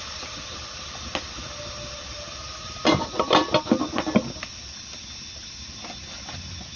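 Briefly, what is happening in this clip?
Insects chirring steadily in one high tone.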